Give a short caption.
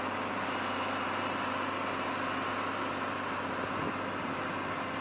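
Schlüter 1500 TVL tractor's diesel engine running steadily under heavy load while it drives a PTO-driven spading machine that digs and loosens the soil about 60 cm deep.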